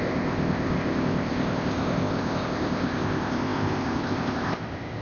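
Mountain river rushing and splashing over boulders in white rapids, a loud steady roar of water that drops off suddenly about four and a half seconds in.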